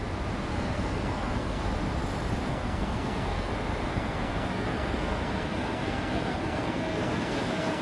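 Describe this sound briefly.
Electric passenger train approaching and passing close by, its wheels clicking over rail joints. After a sudden cut, an Amtrak Acela Express trainset rolls past steadily.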